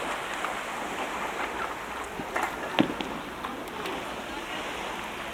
Zarasai, Lithuania, on a beach
evening on a beach in Zarasas lake. sennheiser ambeo smart headset recording